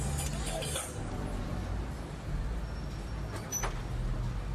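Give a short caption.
Car engines idling and creeping along in slow, bumper-to-bumper cruise traffic, a steady low rumble.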